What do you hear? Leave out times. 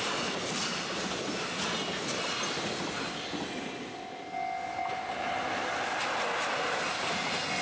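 Freight train of container wagons rolling past at speed, the wheels clattering over the rail joints in a steady run of clicks.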